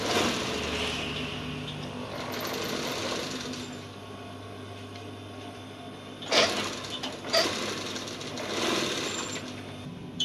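Industrial mattress tape-edge sewing machine running, stitching binding tape around a mattress edge, with a few sharp knocks in the second half.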